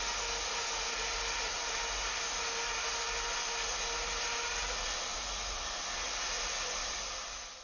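A steady rushing hiss with a low hum underneath, dying away quickly near the end.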